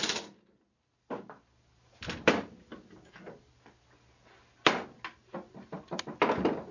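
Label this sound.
impact wrench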